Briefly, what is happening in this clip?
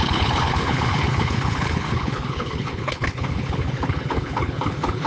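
Single-cylinder diesel engine of a công nông two-wheel tractor chugging with a rapid, regular thudding as it pulls a loaded firewood trailer.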